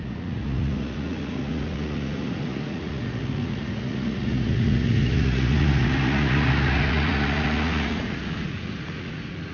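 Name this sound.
road traffic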